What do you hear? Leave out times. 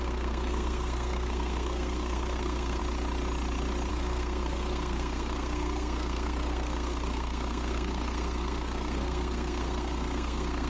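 Engine of a Woodland Mills portable band sawmill running steadily under load while a new Wood-Mizer SilverTip band blade cuts through a red oak log.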